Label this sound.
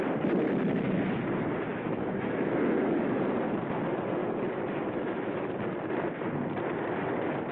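gunfire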